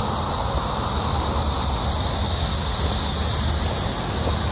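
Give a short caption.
Steady high-pitched chorus of 17-year periodical cicadas buzzing in the trees, swelling slightly, with low wind rumble on the microphone.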